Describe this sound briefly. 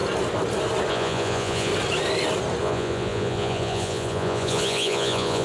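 Axial AX10 RC crawler truck driving: a steady electric motor and gear whine, with louder surges as it throttles up and its tyres scrabble over dirt, leaves and brick.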